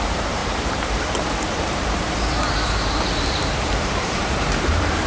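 Steady rush of flowing river water, with a few faint clicks about a second in.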